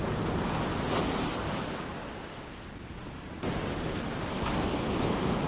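Ocean surf breaking and washing up the sand, with wind buffeting the microphone; the level jumps abruptly a little past halfway.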